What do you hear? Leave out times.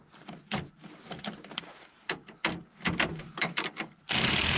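Cordless impact tool hammering on the bolts of a new flange bearing on the conveyor shaft.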